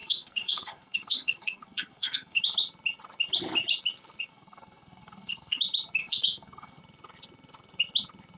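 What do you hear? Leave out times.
Caged finches chirping and twittering: a steady run of short, high call notes from several birds.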